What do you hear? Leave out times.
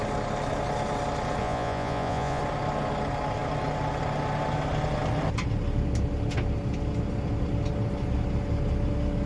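Diesel engine running steadily, heard from inside a truck cab.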